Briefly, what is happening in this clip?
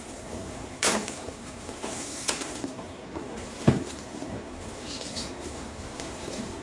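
Clear plastic wrapping crinkling and rustling as it is peeled off a leather handbag strap, in irregular sharp crackles and swishes.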